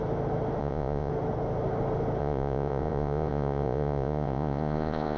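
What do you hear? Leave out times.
In-cabin sound of a Skoda Octavia RS 4x4's 2.0 TDI diesel engine cruising steadily, under a constant rush of tyre and road noise.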